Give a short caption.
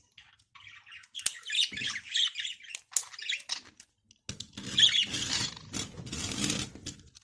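Lego pieces handled and pressed together close to the microphone: a rubber tyre worked onto a plastic wheel rim and wheels clicked onto the car, an irregular series of short clicks, scrapes and rubbing noises.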